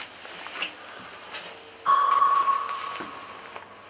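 A few light clicks and knocks, then a sudden single high tone about halfway through that rings on and fades away over nearly two seconds.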